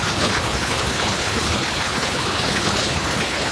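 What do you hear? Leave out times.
Light rain falling on leaves, a faint steady hiss.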